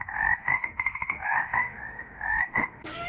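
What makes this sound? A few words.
frog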